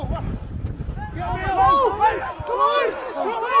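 Rugby players shouting short calls to each other around a ruck, several voices overlapping, getting busier in the second half.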